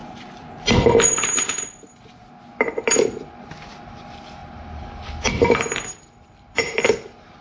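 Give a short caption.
Steel bearing-press tool parts and sockets clanking and clinking against each other and the hub as the press is fitted to push out a rear wheel bearing.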